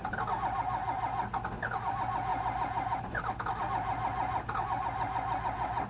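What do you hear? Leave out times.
The Cummins diesel of a Dodge Ram W250 being cranked by its starter without firing.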